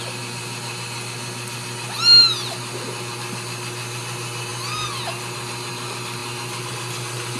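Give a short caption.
Ragdoll kitten meows.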